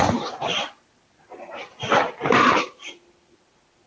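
A karate practitioner working through kata moves: two clusters of short, sharp huffs and rustles, one at the start and one about two seconds in, the second opening with a sharper hit.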